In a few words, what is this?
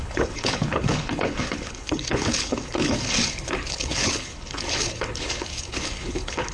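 pouring water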